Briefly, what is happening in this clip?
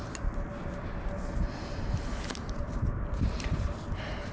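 Climbing rope being handled as the tie-in knot is worked loose and its tail pulled back through the harness tie-in points: soft rustling and rubbing over a low, uneven rumble, with a few light clicks.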